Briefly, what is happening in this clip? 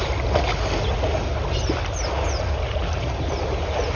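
Water splashing and sloshing as African savanna elephants wade, bathe and swim in a waterhole, swelling and easing over a steady low rumble.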